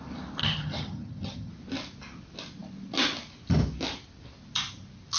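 Close-up eating sounds of crisp deep-fried fish head being chewed: scattered crunches and cracks, a few sharper ones, with a longer noisy burst about five seconds in.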